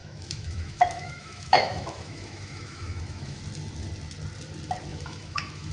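Oil sizzling faintly around a gobi paratha on a hot cast-iron dosa tawa, with about half a dozen sharp metal clinks from the steel oil spoon and cup, the loudest about two seconds in.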